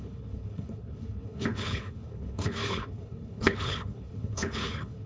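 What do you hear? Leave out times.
Kitchen knife slicing through a cucumber onto a wooden cutting board.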